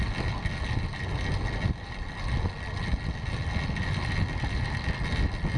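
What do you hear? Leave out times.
Wind rushing over the microphone of a camera mounted on a track bike riding at speed, about 28 mph, mixed with the rolling noise of the tyres on the wooden velodrome boards. It is a steady rumble with a constant high hum over it.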